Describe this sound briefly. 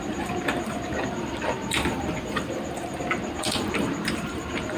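Metal fork clicking against a china plate several times while a soft dessert is eaten, with faint chewing between the clicks.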